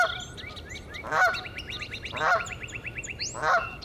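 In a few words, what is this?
goose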